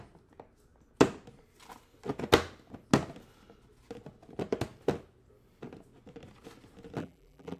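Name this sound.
plastic wrapping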